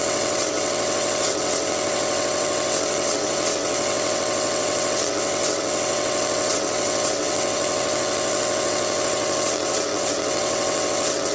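Small airbrush compressor running with a steady hum, while a Badger 200 bottom-feed airbrush sprays paint in short hissing bursts.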